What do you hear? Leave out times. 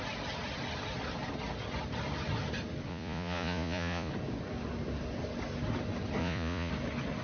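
YAMASU mini pressure washer spraying: the steady hiss of its water jet over a motorcycle, with the pump's steady tone underneath. The spray gets louder and hissier for a moment several times as the jet is moved over the bike.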